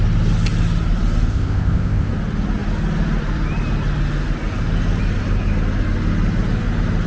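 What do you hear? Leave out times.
A car's engine and road noise as a steady low drone.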